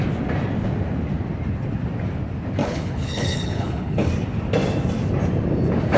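Intermodal freight train's well cars rolling past at close range: a steady rumble of steel wheels on rail with scattered clanks and a brief faint wheel squeal. A louder rushing burst comes near the end.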